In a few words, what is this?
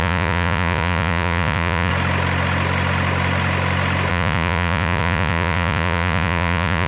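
truck engine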